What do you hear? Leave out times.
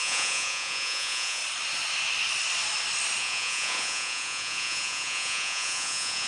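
Shay steam locomotive's whistle.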